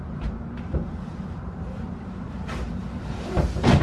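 A crib mattress being handled and set down into a wooden crib: a few faint knocks, then a loud thump near the end as it lands on the lowered base. A steady low hum runs underneath.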